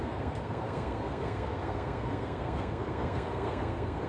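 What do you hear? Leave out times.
Running noise of a Toei Shinjuku Line 10-000 series subway car heard from inside the car.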